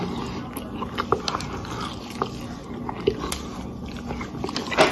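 A person eating pasta straight off a plate with the mouth, no hands: faint scattered mouth clicks and chewing as the face works at the plate, with a brief louder rush of noise near the end.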